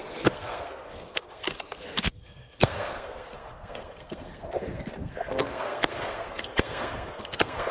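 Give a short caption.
Rifle fire from several soldiers: irregular single shots and short strings of shots, over the rustle and clatter of the helmet-camera wearer's own movement through the undergrowth.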